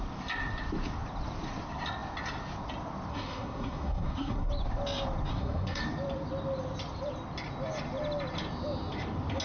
St Ovins Green, Ely - gate percussion
recorded from an upstairs window as neighbour scraped clean an iron gate for re-painting
Cambridgeshire, UK, 21 May 2007, ~15:00